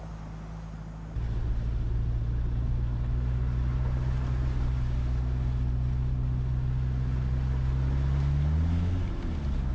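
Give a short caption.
Four-wheel drive's engine running as it drives through floodwater on a dirt road.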